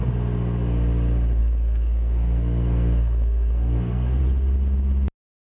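A 2005 Ford Focus's inline-four engine idling steadily, heard from the driver's seat, with slight wavers in pitch. It is running after a fuel filter change and started right up. The sound cuts off suddenly about five seconds in.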